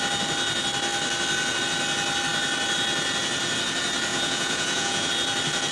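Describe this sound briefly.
MH-47 Chinook helicopter's twin turboshaft engines and tandem rotors heard from inside the cabin with the rear ramp open: a loud, steady rush with a constant high turbine whine over it.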